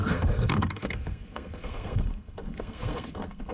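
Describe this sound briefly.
Handling noise from someone climbing out of the back of a car: clothing and bedding rustling, with scattered knocks and a few thumps against the car.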